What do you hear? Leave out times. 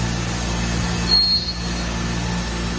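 Takisawa NEX CNC lathe running in a robot-tended cell: a steady machine hum with several low tones.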